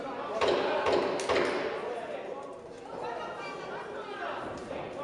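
Boxing gloves landing punches in an exchange: three sharp thuds about half a second in, the loudest sounds, echoing in a large hall, with spectators' voices and shouts around them.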